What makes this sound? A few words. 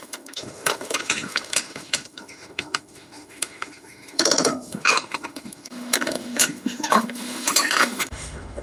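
pan lid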